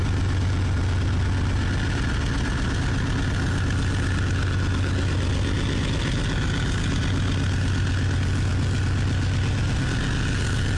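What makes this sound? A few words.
diesel locomotive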